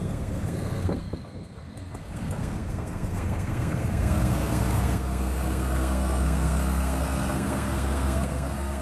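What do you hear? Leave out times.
Auto-rickshaw running through city traffic, its small engine and the road and traffic noise heard from the cab.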